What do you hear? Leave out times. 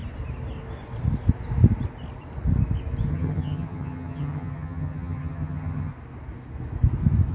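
Crickets chirping in a steady high-pitched drone.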